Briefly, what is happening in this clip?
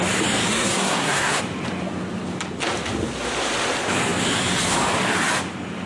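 Rushing noise of pool water and wind buffeting the microphone, swelling and easing several times, over a steady low hum.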